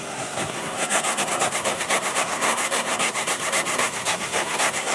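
60-grit sandpaper rubbed by hand over a car's plastic door trim, scouring off hardened mounting foam. Quick back-and-forth scraping strokes, several a second, start about a second in.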